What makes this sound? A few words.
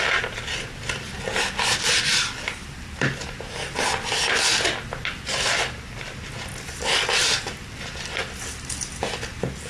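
knife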